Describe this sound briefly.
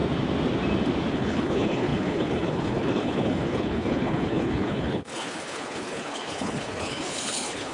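Strong wind of about 25 mph rushing through trees and hitting the microphone as a steady loud rush, with a few faint high tones now and then.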